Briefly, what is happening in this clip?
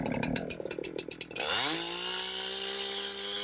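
Two-stroke chainsaw making the release cut that frees a tree for felling.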